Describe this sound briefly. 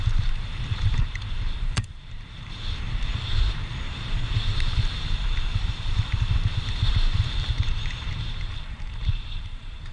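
Wind buffeting the camera microphone of a mountain bike rolling fast over a gravel trail, a continuous low rumble under a steady hiss of the tyres on loose stones.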